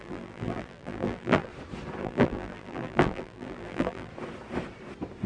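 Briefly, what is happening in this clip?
Cotton bedding rustling and swishing in a series of short irregular strokes as a pillow is pushed into its pillowcase and the fabric is smoothed by hand.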